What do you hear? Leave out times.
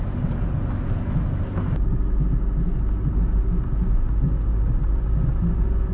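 A 1998 Sprinter motorhome's diesel engine running on the road, with a steady low rumble of road and wind noise. The sound shifts abruptly a few times.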